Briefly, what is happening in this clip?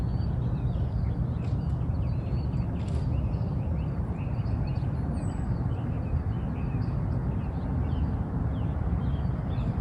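Small birds chirping and calling on and off over a steady low rumble.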